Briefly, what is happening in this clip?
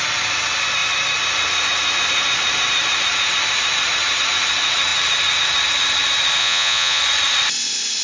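Electric drill spinning a diamond core hole saw into a wooden board, the motor whining steadily under load.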